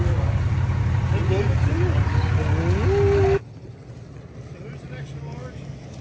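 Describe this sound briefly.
Pickup truck engine idling with a loud low rumble while people talk nearby.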